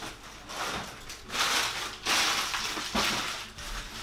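Thin plastic packaging crinkling and rustling as it is handled, loudest through the middle.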